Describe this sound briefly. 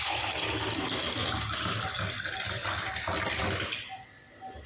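Beetroot juice poured from a steel vessel into a glass.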